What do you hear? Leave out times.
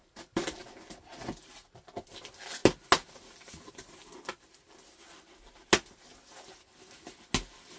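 A cardboard shipping box being cut open with scissors and its flaps pulled apart, with scattered sharp snaps and knocks. A plastic bag rustles as a cap is pulled out of it.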